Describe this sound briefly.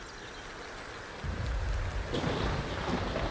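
Thunderstorm.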